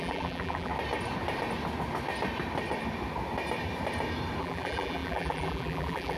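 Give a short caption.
An Indian Railways express train hauled by an electric locomotive passes at speed without stopping.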